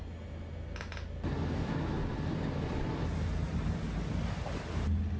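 Wind buffeting the microphone and sea rushing past aboard a warship under way, over a steady low hum of the ship's engines. The sound changes abruptly about a second in and again near the end.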